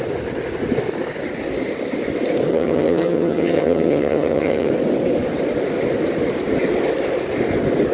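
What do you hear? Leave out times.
Skateboard wheels rolling over an asphalt path, a steady rumble, with wind noise on the microphone.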